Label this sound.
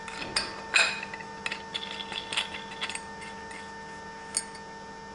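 metal parts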